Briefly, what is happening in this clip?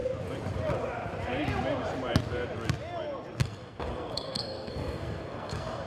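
Basketball bouncing and being dribbled on a hardwood gym floor in irregular thuds, with players' voices talking in the background.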